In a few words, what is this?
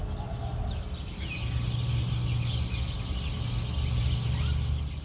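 birds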